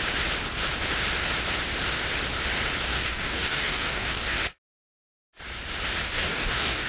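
Steady hiss of background recording noise, strongest in the upper range, with no other sound in it. About five seconds in it drops out to complete silence for just under a second, then the hiss returns.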